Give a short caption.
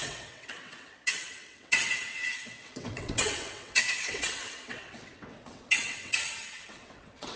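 Steel foil blades striking each other in a repeated drill.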